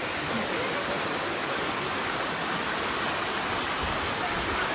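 Waterfall crashing down a rock face, a steady rush of falling water.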